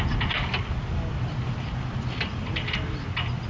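Light, irregular clicks and ticks from metal panel-mounting hardware being worked by hand, over a steady low outdoor rumble.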